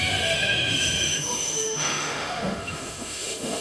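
Keikyu 1500-series electric train heard from inside the car: the Mitsubishi VVVF inverter and traction motors whine in several tones that fall in pitch as the train slows, over wheel and rail noise that gradually gets quieter.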